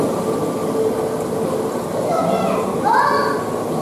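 Indistinct background chatter of people's voices, with a higher voice rising briefly about three seconds in.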